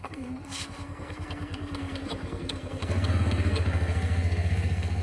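An engine running with a fast, even pulsing beat, getting louder about three seconds in.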